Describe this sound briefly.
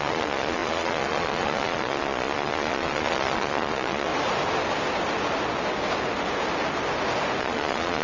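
Steady rush of wind and road noise from a car travelling at highway speed, with no breaks or separate events.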